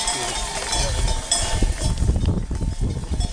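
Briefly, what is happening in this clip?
A flock of sheep on the move: bells clinking among the animals, with a bleat or two over a heavy low rumble.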